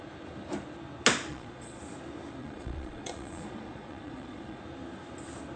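A few sharp clicks, the loudest about a second in, as a cheap 3000 W modified-sine power inverter and the MIG welder plugged into it are switched on, over a faint steady hum. The welder won't stay on from this non-pure-sine inverter and keeps flickering on and off.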